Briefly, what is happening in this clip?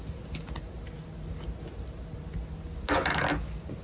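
Thin laser-cut MDF pieces being handled and laid down on a table.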